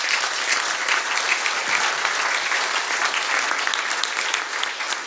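Audience applauding, the clapping easing off a little near the end.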